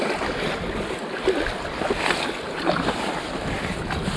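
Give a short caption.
Fast river water rushing around a stand-up paddleboard, with wind rumbling on the microphone and small irregular splashes from the paddle strokes.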